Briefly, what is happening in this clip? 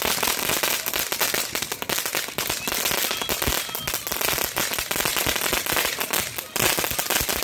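Crackling fountain firework spraying sparks: a dense, continuous run of rapid pops and crackles.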